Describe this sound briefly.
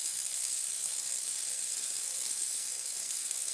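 XPhotonics X1 Pro 700 W fiber laser welder, wire-fed with nitrogen gas, welding 6 mm mild steel plate.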